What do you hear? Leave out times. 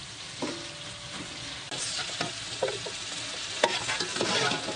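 Meat frying and sizzling in a large aluminium cooking pot, with a metal ladle stirring, clicking and scraping against the pot.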